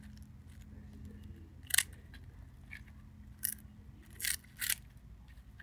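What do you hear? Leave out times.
Kitchen scissors snipping crisp deep-fried tofu skin (yuba).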